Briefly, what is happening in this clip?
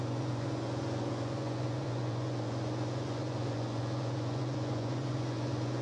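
Cirrus SR22's six-cylinder piston engine and propeller running steadily in flight, heard inside the cabin: an even, unbroken drone, a strong low hum with several steady higher tones over it.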